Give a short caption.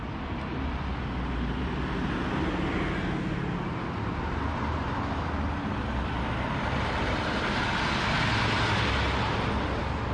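Road traffic running steadily.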